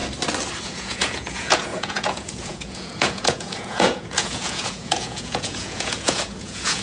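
Crinkling and rustling of a thin packing wrap being pulled off a new sewing machine, with scattered sharp crackles, the loudest about three and a half seconds in.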